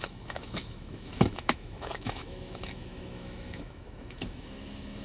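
Power seat adjustment motor of a 2015 Audi S5 running with a steady hum for over a second, then again briefly near the end, as the seat is moved to check that it works. Scattered clicks of handling and switches come before it.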